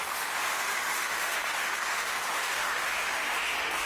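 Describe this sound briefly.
Applause from a clapping crowd, starting abruptly and holding steady.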